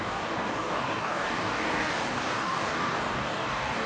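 Cars driving past on a street, a steady mix of engine and tyre noise that swells a little as one car passes close about halfway through.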